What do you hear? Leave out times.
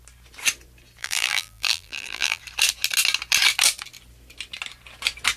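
Springfield Armory 1911 pistol being handled: clusters of sharp metallic clicks and rattles, separated by quiet gaps.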